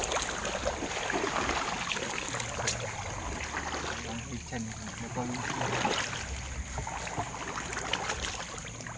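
Water splashing and lapping around an inflatable boat as it moves through floodwater, with many small irregular splashes and low, indistinct voices.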